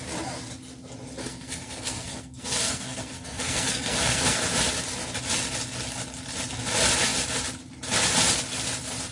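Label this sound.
plastic packaging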